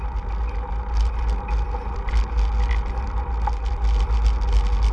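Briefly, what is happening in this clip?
Wind buffeting the microphone of a camera on a moving bicycle, a loud steady low rumble, with tyre noise and many small rattling clicks as the bike rolls over the pavement.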